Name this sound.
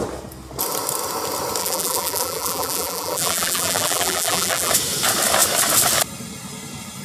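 camp stove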